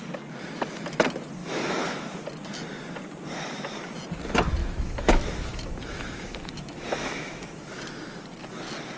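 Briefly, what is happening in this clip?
Bicycle rolling over rough, cracked asphalt, heard from a camera on the rider.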